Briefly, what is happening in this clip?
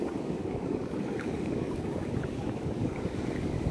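Steady wind rumble on the microphone and shallow sea water washing.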